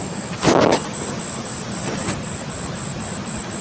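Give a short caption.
Insects chirping in a steady, evenly pulsing high-pitched trill over a low hiss.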